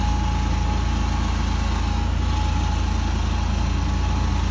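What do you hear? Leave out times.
Great Dane Chariot stand-on mower's engine running steadily, heard close from on board, with a thin steady whine over a low rumble.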